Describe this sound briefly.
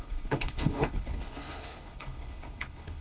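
Clicks and knocks from hands working the tension release and upper blade clamp of a Record Power SS16V scroll saw to loosen the blade.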